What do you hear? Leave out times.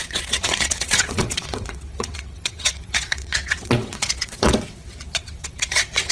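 Knife blade carving into a dry, crumbly bar of soap: a dense run of crackly scraping and small snaps as flakes break away.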